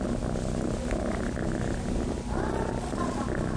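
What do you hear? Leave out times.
Tabby kitten purring steadily close to the microphone while nuzzling into a blanket as if to nurse.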